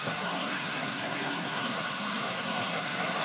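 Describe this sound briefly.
A steady low rumble like a running engine.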